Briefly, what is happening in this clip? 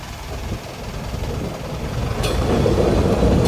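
Asa Coast Railway dual-mode vehicle, a road-rail microbus, pulling away along the rail track.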